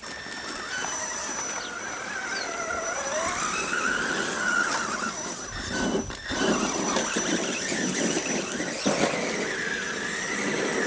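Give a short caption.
Electric motor of a Traxxas E-Revo radio-controlled truck whining, its pitch rising and falling as the throttle is worked, over a rough running noise.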